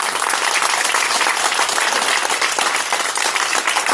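Crowd applauding, many hands clapping at once, starting suddenly and keeping up steadily.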